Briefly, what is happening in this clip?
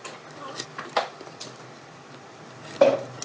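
Scattered light clicks and taps of a steel square and pencil on pine boards.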